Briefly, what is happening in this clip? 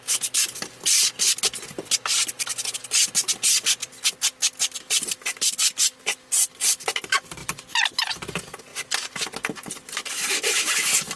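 Steel tile trowel scraping and spreading thinset mortar over the floor in quick, repeated strokes.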